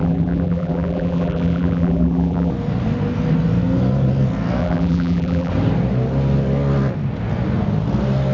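Engines of side-by-side (UTV) race vehicles running hard on a dirt track, revving up and down as the drivers go on and off the throttle.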